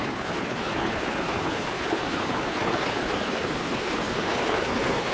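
Strong storm wind blowing on the microphone: a loud, steady, even noise.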